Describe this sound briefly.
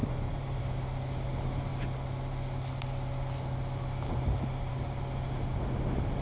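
Heavy diesel engine running steadily, a low even hum, from the truck and lowloader carrying the excavator or the excavator itself.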